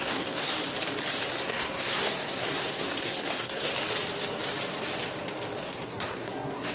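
Clear plastic film on a diamond-painting canvas crinkling and rustling as hands smooth and lift it, in a steady stream of small irregular crackles.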